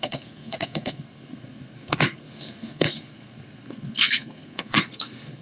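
Sharp clicks of a computer mouse and keyboard, a dozen or so spread unevenly, some in quick runs of two to four.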